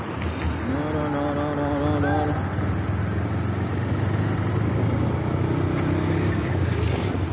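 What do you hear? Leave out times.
Steady engine and road noise from a vehicle riding along a city street, with wind buffeting the microphone.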